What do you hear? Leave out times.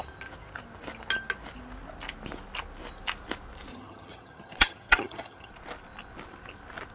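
Close-miked chewing of crispy lechon belly and cucumber sticks: irregular sharp crunches all through.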